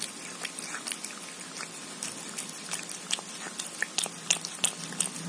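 Cat eating wet pâté from a foil tray: faint, irregular wet clicks of licking and chewing, several a second, as its tongue works at chunks it finds hard to lift.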